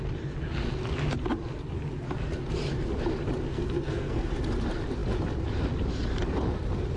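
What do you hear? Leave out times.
Strong wind buffeting the microphone as a steady low rumble, with scattered clicks and knocks of a cyclocross bike rattling over a dry, bumpy course.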